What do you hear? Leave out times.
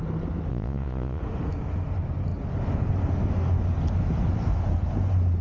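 Wind rushing over the microphone with steady road rumble while riding an electric scooter.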